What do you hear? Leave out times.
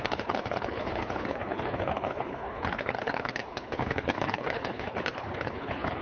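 Large fireworks display: rapid, near-continuous bangs and crackling from many shells and rockets bursting at once.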